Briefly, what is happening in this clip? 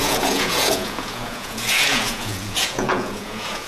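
Irregular knocks and clatter of wooden wedges and a spirit level being handled and set on a timber beam.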